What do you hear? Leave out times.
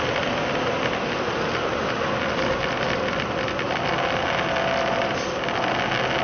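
Turbocharged Suzuki Kei Sports kei car cruising on an expressway, engine and road noise heard from inside the cabin and sped up to double speed.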